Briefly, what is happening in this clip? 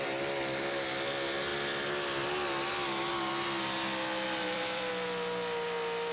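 Ford Pro Stock 4x4 pulling truck's engine at full throttle through a pull.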